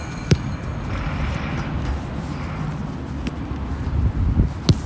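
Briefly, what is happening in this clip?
A football being kicked on an artificial-turf pitch.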